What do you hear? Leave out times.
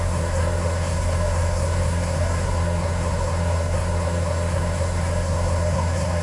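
Air-powered vacuum brake bleeder running on compressed air: a steady hiss with a constant hum under it, drawing brake fluid out through the opened rear bleed nipple.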